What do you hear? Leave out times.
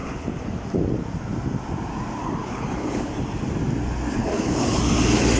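Wind rumbling on a handheld phone's microphone outdoors, with a steady low rumble, short low knocks and three louder hissing swells.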